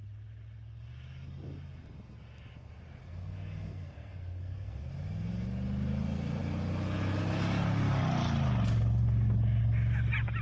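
Chevrolet pickup truck's engine revving higher and louder as it accelerates past through deep snow, holding at high revs and loudest near the end.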